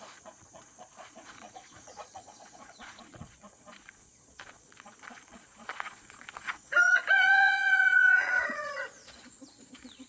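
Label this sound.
rooster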